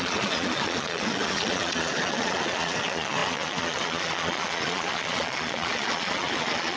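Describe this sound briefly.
Fresh rainy-season floodwater rushing steadily down a narrow earthen channel and pouring into a flooded field.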